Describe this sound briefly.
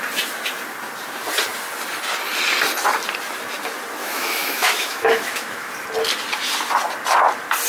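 A printed paper-model sheet being picked up, shifted and laid on a wooden desk.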